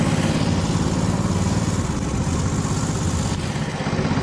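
Engine of a homemade karakat (all-terrain buggy on low-pressure tyres) running steadily under way, with a rapid even firing beat.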